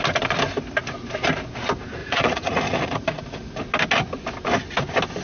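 Irregular sharp clicks, knocks and scrapes of hard plastic car interior trim, as a centre-console storage pocket is handled and pushed back into the dash.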